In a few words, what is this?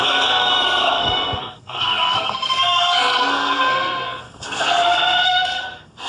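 monster roar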